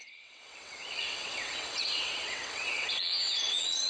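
Birds chirping over a steady hiss of outdoor background noise that swells about a second in, the chirps growing more prominent toward the end.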